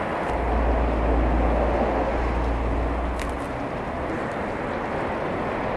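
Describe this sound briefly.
Open wood fire burning under large steaming cooking pots: a steady rushing noise with a few faint crackles.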